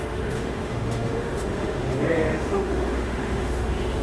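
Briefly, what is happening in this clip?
Steady low rumble of a vehicle engine running close by.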